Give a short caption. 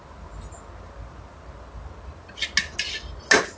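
Tableware being handled.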